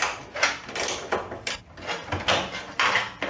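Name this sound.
light fixture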